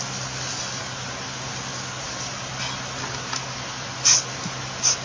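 Steady mechanical hum and hiss of the room's background noise, broken by two short hissy sounds about four and five seconds in.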